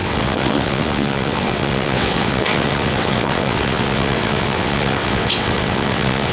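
Steady rushing air noise of a running homemade powder-coating oven, with four short sharp clicks, the loudest about two and a half seconds in.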